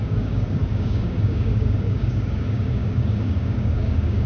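City bus engine and running gear giving a steady low rumble, heard from inside the bus.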